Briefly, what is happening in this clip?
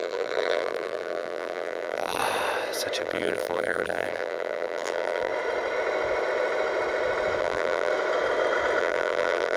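A 1/14-scale RC semi truck's electric drive pulling a lowboy trailer loaded with a heavy RC excavator.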